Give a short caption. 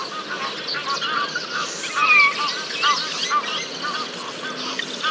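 African wild dogs (painted wolves) twittering and squeaking over a kill.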